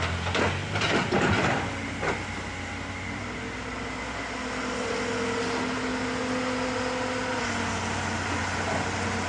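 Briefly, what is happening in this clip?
Komatsu hydraulic excavator's diesel engine running steadily under load while it digs and swings.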